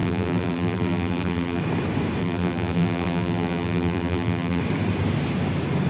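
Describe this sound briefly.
Steady low rumble of road traffic, with no distinct events standing out.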